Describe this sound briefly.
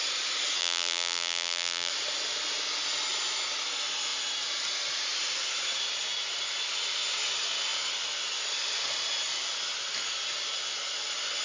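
Electric hand mixer running steadily, its wire beaters churning butter cookie dough in a bowl: a constant motor whir with a faint high whine.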